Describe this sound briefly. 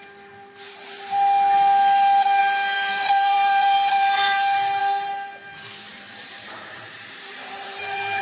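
CNC router's water-cooled spindle, set to 24000 rpm, running with its bit routing grooves in a wood board: a high steady whine over the hiss of cutting.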